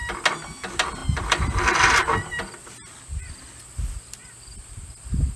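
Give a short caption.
Troy-Bilt riding mower's electric starter cranking the engine in short tries, with clicks between them; the engine does not fire.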